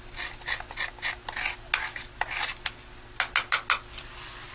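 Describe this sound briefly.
Metal spatula scraping pressed eyeshadow out of its compact, a run of short repeated scrapes.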